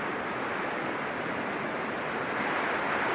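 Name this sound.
waterfall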